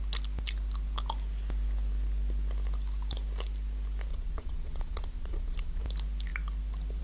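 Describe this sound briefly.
Close-miked biting and crunching of edible-clay pieces dipped in a thick clay paste, with scattered sharp crunches and wet chewing.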